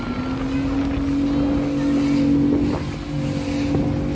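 Small fishing boat's engine running at speed, a steady drone that climbs slightly in pitch over the first couple of seconds, over wind rushing on the microphone and a few thumps of the hull meeting the chop.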